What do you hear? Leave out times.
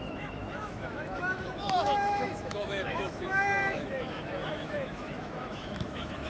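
Footballers shouting and calling to each other across an open pitch, a string of short, distant shouts.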